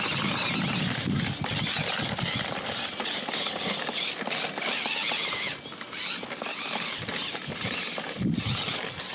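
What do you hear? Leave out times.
1:10-scale RC rock crawler driving, its small motor and gears whirring unevenly and swelling louder in stretches.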